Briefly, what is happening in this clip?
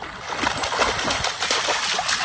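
German shepherd making vocal sounds close by, with water splashing and trickling in the shallows.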